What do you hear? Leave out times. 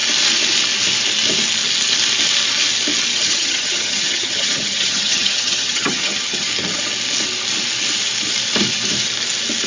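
Julienned raw potatoes sizzling in hot oil in a frying pan while a spatula stirs them, knocking and scraping against the pan.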